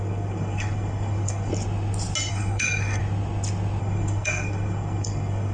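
Metal spoon and fork scraping and clinking against a ceramic plate while eating, with a few sharp clinks that ring briefly, the loudest about two, two and a half and four seconds in. A steady low hum runs underneath.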